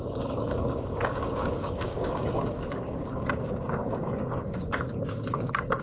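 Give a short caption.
Riding noise picked up by a handlebar-mounted camera: a steady rumble of tyres on pavement and wind, with constant small rattles and clicks from the mount and bike.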